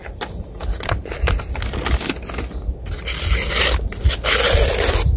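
A sheet of paper being handled, snipped and torn: several sharp clicks and snips, then two longer stretches of tearing and rustling about halfway through.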